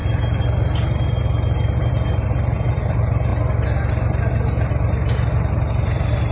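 Toyota Hilux pickup's engine running steadily with a low rumble as the truck crawls slowly down a steep mud track, with no revving.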